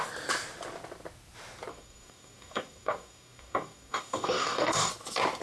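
Sparse light clicks and taps of small hand-work on a plastic motorcycle taillight as a screw is fitted, growing busier about four seconds in.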